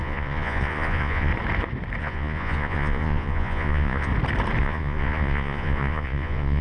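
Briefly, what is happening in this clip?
Wind buffeting a GoPro Hero 3's microphone as a mountain bike descends a gravel road at speed, its tyres rumbling over the loose stones, with scattered small clicks and rattles.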